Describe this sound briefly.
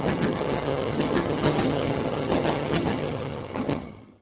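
Hankyu electric train at a station.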